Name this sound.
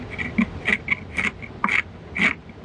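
hand plane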